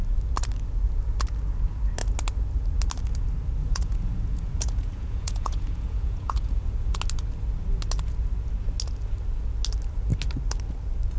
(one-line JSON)
{"title": "Utena, Lithuania, water drops on ground", "date": "2022-02-11 17:45:00", "description": "Melting water drops on ground", "latitude": "55.51", "longitude": "25.57", "altitude": "123", "timezone": "Europe/Vilnius"}